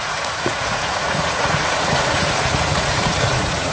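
Crayfish in a spicy sauce with beer just poured in, bubbling and fizzing in a wok: a steady hiss.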